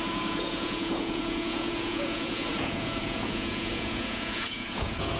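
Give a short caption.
Workshop machinery running steadily: a held whine over a fast, even rattle.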